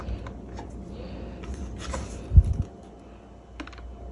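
Light clicks and taps of small screws and plastic parts being handled in a vacuum's filter housing, with one dull thump about two and a half seconds in.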